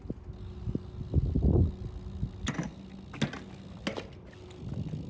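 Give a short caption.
BMX bike on concrete: tyres rolling.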